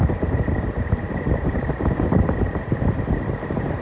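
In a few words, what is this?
van engine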